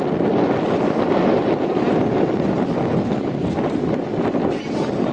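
Wind buffeting the camera microphone, a steady low noise throughout.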